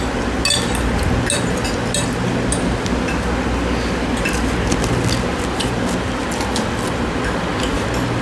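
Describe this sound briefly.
Spoons and forks clinking against plates as people eat noodles.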